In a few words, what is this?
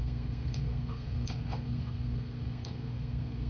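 computer click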